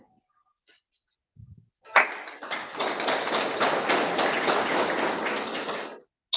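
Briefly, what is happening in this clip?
A few faint taps and knocks.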